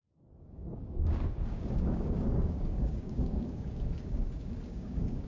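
Thunderstorm: after a moment of silence, a low rumble swells into a sharp thunderclap about a second in, then steady rain falls while thunder keeps rumbling low underneath.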